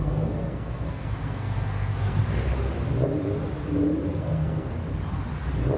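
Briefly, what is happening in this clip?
Car engine running with a steady low rumble, with indistinct voices of people in the background.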